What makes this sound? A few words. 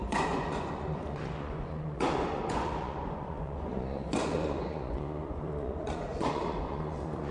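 tennis ball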